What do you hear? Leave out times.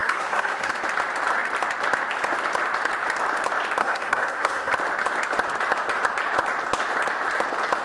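Audience applauding.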